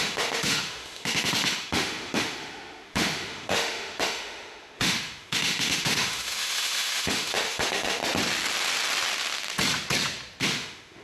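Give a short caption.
Consumer aerial fireworks firing in rapid, irregular succession: sharp bangs and pops of launching and bursting shells, with crackle and hiss between them.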